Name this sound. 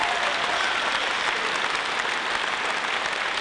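applause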